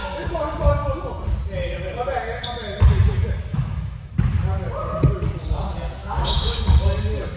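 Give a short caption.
Basketball bouncing on a hardwood gym floor with sneakers moving and players' voices calling out, all echoing in a large gym.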